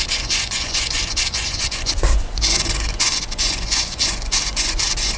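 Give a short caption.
Colouring on paper: a colouring tool rubbing across the page in quick back-and-forth strokes, in runs broken by brief pauses.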